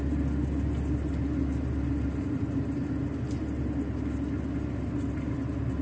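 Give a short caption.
A steady low mechanical hum, like a running motor or fan.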